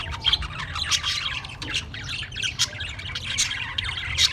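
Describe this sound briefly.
A flock of budgerigars in an aviary chattering without a break: a dense mix of fast chirps, warbles and harsh squawks from many birds at once.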